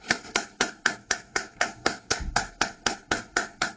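Vetron 300 shockwave therapy unit's handpiece firing pulses: sharp clicks at an even rate of about four a second.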